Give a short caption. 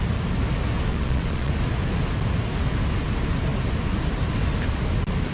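Whitewater river rushing through a rocky gorge: a steady, even wash of water noise.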